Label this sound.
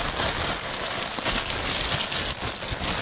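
ice crunching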